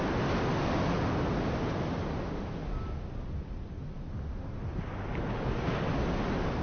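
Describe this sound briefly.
Surf breaking on a beach.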